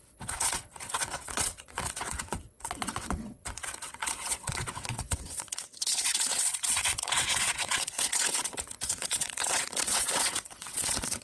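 Hands tearing open and crinkling the wrapper of a hockey trading-card pack and handling the cards: irregular crackles and rustles, busiest past the middle, stopping near the end.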